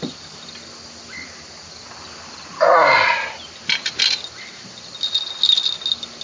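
Light clicks and rattles of a small flathead catfish being handled and unhooked in a boat, with one brief louder sound about two and a half seconds in.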